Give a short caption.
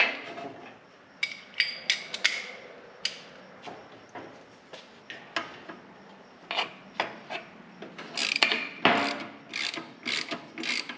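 Hand socket ratchet working a nut or bolt.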